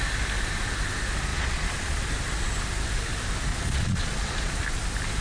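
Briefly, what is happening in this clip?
Steady hiss of rain with a low rumble underneath.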